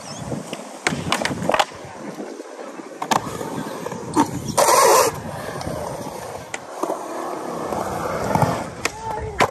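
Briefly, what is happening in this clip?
Skateboard wheels rolling on concrete, broken by a series of sharp clacks as the board hits the ground on pops and landings.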